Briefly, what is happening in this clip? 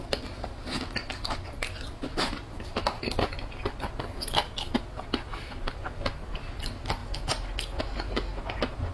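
Close-miked biting and chewing of a frozen chocolate-coated banana on a stick. The hard chocolate shell and crushed peanuts crunch with many quick sharp cracks all through.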